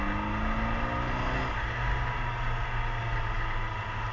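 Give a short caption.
Motorcycle engine and traffic heard from a helmet camera.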